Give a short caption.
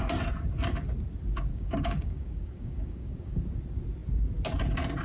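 Sony DTC-59ES DAT deck's cassette mechanism: button and compartment clicks, with short motor whirrs as the cassette compartment opens and closes and the tape loads.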